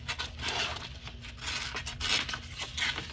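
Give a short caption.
A sharp Rosecraft Clinch River Swayback slipjoint's D2 steel blade slicing through a sheet of paper: a string of uneven rasping swishes and paper rustles.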